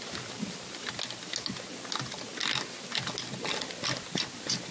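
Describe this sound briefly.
Small, irregular metallic clicks and ticks of a hex key and fingers working a pitch adjustment bolt as it is threaded into a Max-Prop Easy feathering propeller hub.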